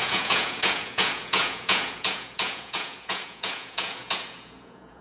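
A kitchen utensil knocking hard on a hard surface in a quick, even series, about three knocks a second and more than a dozen in all, stopping about a second before the end. The knocks come as butter is being added to a pot.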